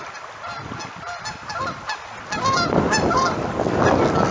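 Geese honking over and over, the calls growing louder from about halfway through as the birds fly closer.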